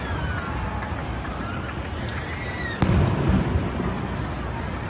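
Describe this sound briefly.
Distant aerial firework shells bursting.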